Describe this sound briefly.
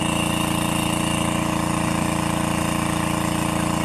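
Motor-driven water pump running steadily, a constant hum with a thin high whine over it, as it draws the pond's water down.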